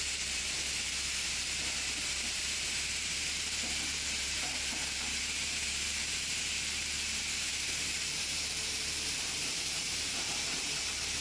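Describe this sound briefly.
Tata Hitachi hydraulic excavator working, its diesel engine running steadily under a loud, even hiss, with a few clanks as the bucket digs into the gravel pile.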